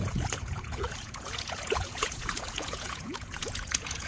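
A hooked cá dứa, a river catfish, splashing at the water surface as it is played on the line, in irregular small splashes and drips, louder in the first second.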